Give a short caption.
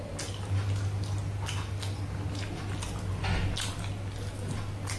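Close-up chewing of soft, wet food (somay fish dumplings and rice in peanut sauce), with irregular mouth clicks and smacks. A low steady hum runs beneath.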